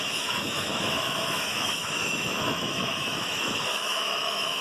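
Handheld electric buffer running steadily, its spinning pad working over the bare wooden hull to strip off old grime.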